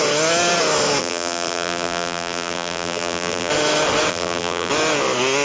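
ATV engine running while the machine drives along, a steady drone whose pitch sinks and rises as the throttle changes.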